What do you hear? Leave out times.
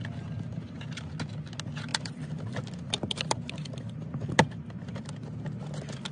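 Wiring harness being pushed and worked by hand behind a plastic dashboard, giving irregular small clicks, ticks and rustles of wire and plastic, over a steady low hum.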